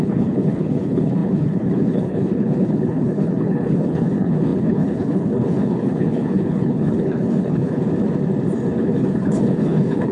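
Airbus A320-200 jet engines at takeoff thrust during the takeoff roll, heard from inside the cabin over the wing: a steady, loud rushing noise.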